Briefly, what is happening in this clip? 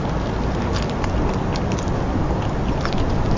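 Gray squirrel eating bird seed and nuts.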